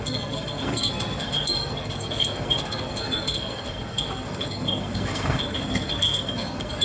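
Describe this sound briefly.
Wind chime ringing gently and repeatedly, a couple of high, clear tones shimmering on and off.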